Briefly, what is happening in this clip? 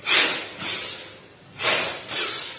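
A man's forceful breathing during a standing yoga breathing exercise.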